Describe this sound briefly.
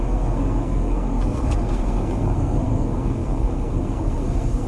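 Steady low road and engine rumble of a Mercedes car driving at about 65 km/h, heard inside the cabin through a dashcam microphone.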